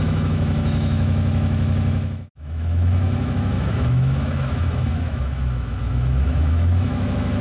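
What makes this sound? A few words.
car engine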